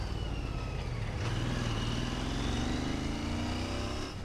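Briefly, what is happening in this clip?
Royal Enfield Interceptor 650's 648 cc parallel-twin engine running through its stock exhaust on the move, its revs rising and falling.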